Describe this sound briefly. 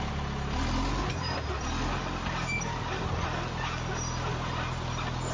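John Deere crawler dozer's engine running steadily under load as it drags chained logs.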